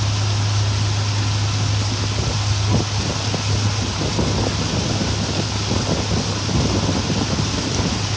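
Boat engine running at a steady cruise: a constant low drone under an even rush of wind and water.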